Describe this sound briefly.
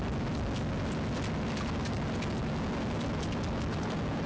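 Fishing trawler's engine running steadily as a low rumble under a rushing noise, with faint scattered clicks.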